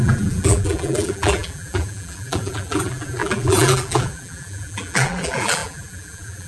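Kitchen clatter: a run of irregular knocks and clinks of cookware and utensils being handled, stopping about five and a half seconds in.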